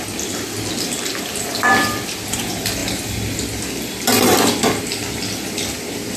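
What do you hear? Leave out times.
A spoon or spatula stirring chicken pieces in thick sauce in a metal pan, with a few longer scraping swishes and about six sharp clinks of the utensil against the pan.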